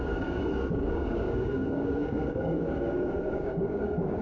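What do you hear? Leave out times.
Tokyu 9020 series commuter train running, heard from inside the car: the Mitsubishi VVVF inverter and traction motors whine in several steady tones over the rumble of the wheels on the rails.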